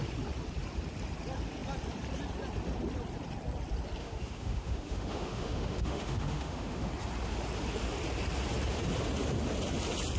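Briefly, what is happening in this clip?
Wind rushing over the microphone above the wash of small sea waves on shoreline rocks, with a few brief knocks.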